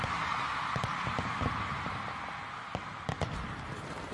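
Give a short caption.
Fireworks going off: irregular sharp bangs and crackles over a steady hiss.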